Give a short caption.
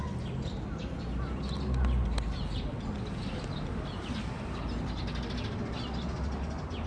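Small birds chirping, many short high calls in quick succession, over a low steady rumble.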